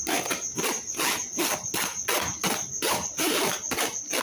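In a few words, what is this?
kitchen sieve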